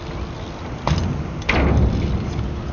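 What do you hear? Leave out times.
BMX bike riding on paving.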